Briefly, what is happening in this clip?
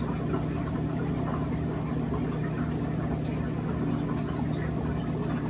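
Steady low hum of running aquarium equipment, with faint trickling and bubbling water from the filter.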